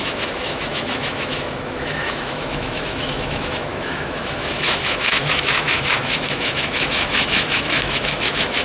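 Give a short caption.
A cloth rubbing briskly over a grouted glass-tile mosaic, buffing off the dried grout haze to bring up the shine.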